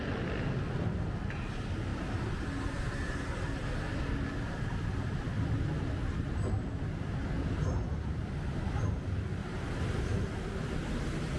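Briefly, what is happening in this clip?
Steady street traffic: vehicles running and passing continuously along a busy city street.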